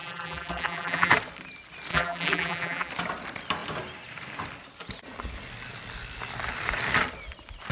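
Mountain bike tyres rolling and crunching over a gravel driveway, with scattered sharp clicks and knocks from the bike as it is ridden through tricks.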